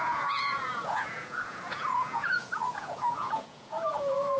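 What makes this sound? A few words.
magpie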